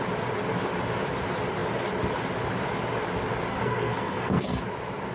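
Fabric scissors snipping through cotton cloth, faint small cuts in quick succession, with a brief, louder clack about four seconds in.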